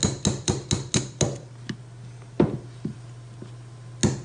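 Polymer-faced hammer tapping a pin punch to drive the frame pins out of an LC9s pistol frame. A quick run of about seven light taps, each with a short metallic ring, is followed by a single tap about two and a half seconds in, then more taps starting near the end.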